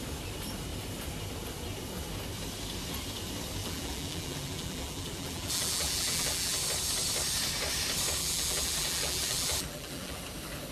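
Bookbinding machinery running in a hardcover production line: a steady mechanical rumble and hiss. A louder airy hiss comes in about five and a half seconds in and drops away near the end, with faint rapid ticking in the middle.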